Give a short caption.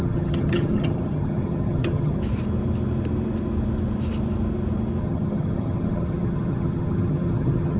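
Car interior road noise at highway speed: a steady low rumble of tyres and engine heard from inside the cabin, with a few faint clicks scattered through it.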